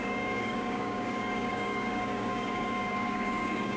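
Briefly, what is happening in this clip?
International 3588 2+2 tractor's six-cylinder diesel engine running steadily under load while pulling a disc, heard from inside the cab as a constant drone with a steady high whine.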